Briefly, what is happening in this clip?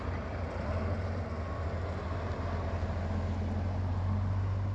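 Heavy diesel trucks driving past one after another, engines running under load with tyre and road noise.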